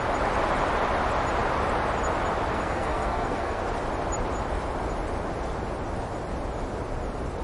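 Wind blowing through conifer trees as a steady hiss, swelling about a second in and slowly easing off.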